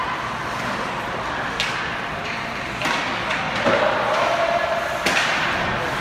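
Ice hockey play in a rink: a steady hum of spectator chatter, broken by a handful of sharp clacks of sticks and puck. A voice calls out briefly about three and a half seconds in.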